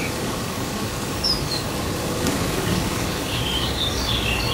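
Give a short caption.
Small garden birds twittering faintly: two clusters of short chirps, with a few thin high notes between them, over a steady outdoor background hiss.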